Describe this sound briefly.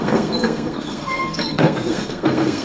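Lift doors sliding, with a few sharp clicks and knocks over a low hiss.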